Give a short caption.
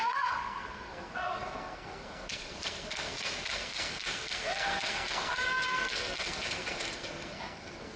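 Indoor sports-hall sound: voices at a distance, a few sharp taps.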